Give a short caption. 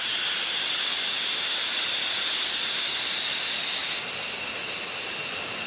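F-15E Strike Eagle jet engines running on the ramp: a steady high-pitched turbine whine over a loud hiss.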